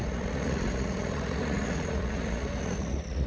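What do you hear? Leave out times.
Land Rover Defender 90 engine running under load off-road, its pitch slowly rising and falling with the throttle.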